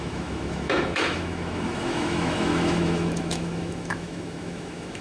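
Chicken egg rapped twice on the edge of a frying pan to crack its shell, two sharp knocks about a second in, then the shell broken open and the egg let into the pan.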